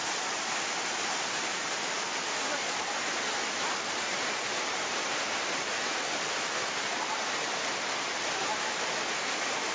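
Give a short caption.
Hogenakkal Falls on the Kaveri River: heavy water pouring over rock ledges and churning below, a steady, loud rushing hiss with no breaks.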